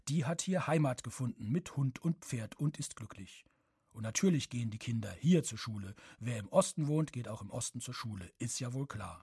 hanum - fremdenzimmer bei familie fock
Produktion: Deutschlandradio Kultur/Norddeutscher Rundfunk 2009
Hanum, Germany, 8 August 2009